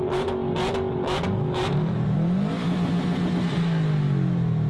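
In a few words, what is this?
car engine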